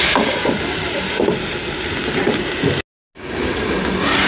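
Shredded cabbage frying in oil in a pan under a glass lid: a steady sizzle, with a few light clicks as the lid is settled on the pan in the first couple of seconds. The sound cuts out completely for a moment about three seconds in, then the sizzle resumes.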